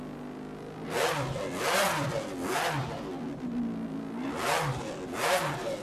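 Kawasaki Ninja 1000SX inline-four engine with an aftermarket Arrow exhaust, idling and blipped through a series of quick revs that rise and fall.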